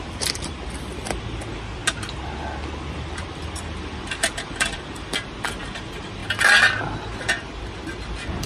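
Scattered light clicks and taps of hands and a knife working a cooked lobster on a stainless steel tray, with one louder noise about six and a half seconds in.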